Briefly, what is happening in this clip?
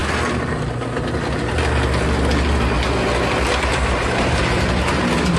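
O-scale Lionel model trains running on the layout.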